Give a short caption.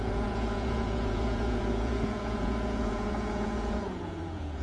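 Heavy earthmoving machine's diesel engine running steadily.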